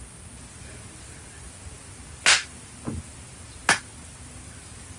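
Metal snap hair clips clicking shut in hair: a sharp click about two and a half seconds in, a faint one just after, and another sharp click near four seconds.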